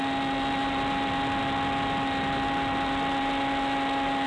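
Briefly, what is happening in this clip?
RC model airplane's motor and propeller droning steadily, picked up by the onboard camera, with a rough rushing noise beneath.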